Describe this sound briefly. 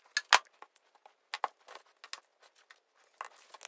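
Metal parts clinking and clattering as the old wheel bearings and seal, just driven out of a small ATV's wheel hub, are handled.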